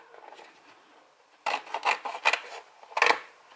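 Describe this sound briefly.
Scissors cutting a sheet of paronite gasket material, snipping out a homemade engine-cover gasket.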